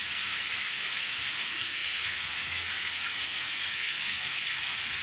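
Waterfall water pouring down a rock face: a steady, even rush of falling water that does not change.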